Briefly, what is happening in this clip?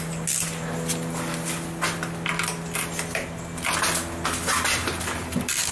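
Ratchet wrench on an extension clicking in short, irregular runs as the oil drain plug on the engine sump is worked loose.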